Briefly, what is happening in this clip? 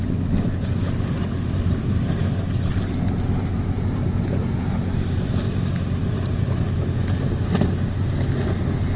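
Steady low hum of a boat engine running, under wind noise on the microphone.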